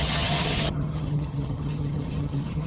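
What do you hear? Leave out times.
Bathroom sink tap running steadily while water is splashed onto the face.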